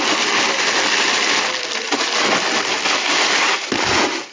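Clear plastic wrapping crinkling and rustling as a lunch bag is handled and pulled out of it. The rustling stops abruptly near the end.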